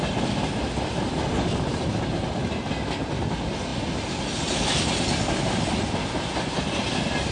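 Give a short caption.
A freight train's wagons rumbling and clattering past close to an open window of a moving passenger train, with the wheels clicking over rail joints.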